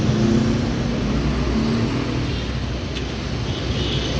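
Steady low rumble of motor-vehicle traffic on a street.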